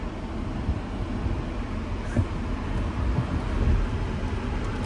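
Low, steady rumble of a BMW X7 driving slowly, heard from inside the cabin, with a light knock about two and a half seconds in.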